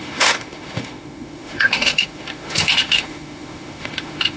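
Bayonet-fixed rifles clashing in a bayonet duel: several quick clusters of sharp metallic clanks, preceded by a short noisy swish about half a second in.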